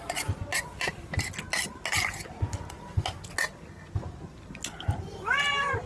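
A person eating braised pork leg, chewing and smacking with many short sharp clicks of a spoon against the plate. A cat meows once, briefly, near the end.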